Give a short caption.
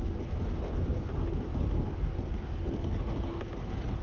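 Steady deep rumble and hum beside a stationary JR East 115 series electric train waiting at the platform, with a faint steady tone that fades in and out.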